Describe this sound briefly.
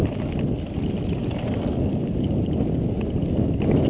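Mountain bike being ridden on a trail, heard from a mounted action camera.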